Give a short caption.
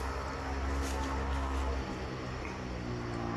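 Insects buzzing and chirring in riverside woodland, faint and steady.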